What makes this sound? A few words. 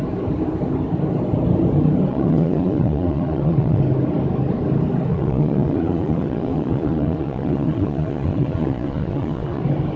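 car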